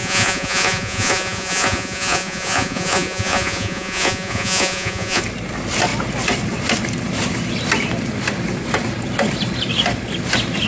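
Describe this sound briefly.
Tea-plucking shears with an attached collecting box clipping the tips of tea bushes.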